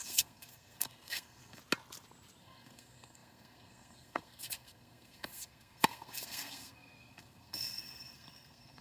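Tennis rally on a wet hard court: a series of sharp ball strikes from racquets and ball bounces, the loudest a racquet hit about six seconds in, with footsteps and short squeaks between shots.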